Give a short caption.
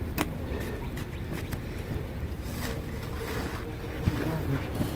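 Mostly quiet.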